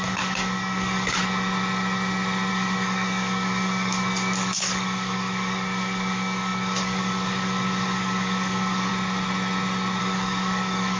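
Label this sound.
plastic part handling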